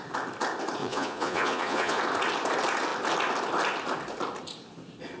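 An audience of seated people applauding, a dense patter of many hands clapping that builds and then dies away about four and a half seconds in.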